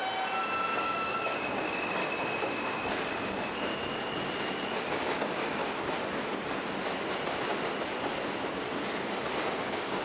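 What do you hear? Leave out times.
R160 subway train with Alstom propulsion pulling out of the station.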